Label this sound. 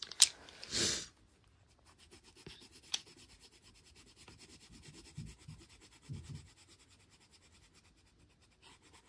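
colored pencil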